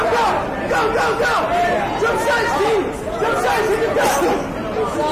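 Crowd chatter and shouting: many voices overlapping, none clear enough to pick out.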